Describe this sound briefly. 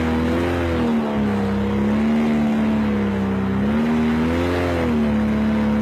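Boat engine running hard under way.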